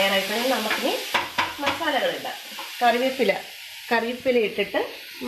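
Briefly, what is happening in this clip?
A spatula stirring and scraping chopped tomato and onion around a frying pan in repeated strokes over hot, sizzling oil. Some strokes carry a wavering, squeaky pitch.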